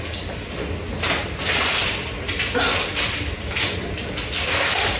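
Plastic packaging rustling and items being handled on a counter, in a few short bursts with small clicks, the longest about a second in.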